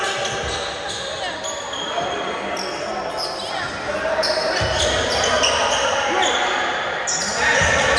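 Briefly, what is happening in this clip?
A basketball game in a gym: a ball bouncing on the hardwood court among scattered players' and spectators' voices, all echoing in the large hall.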